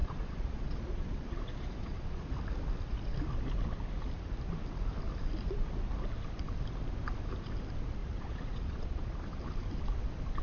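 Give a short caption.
Kayak paddling on calm water: the paddle blades dipping, with soft irregular splashes and drips against the hull, over a steady low rumble.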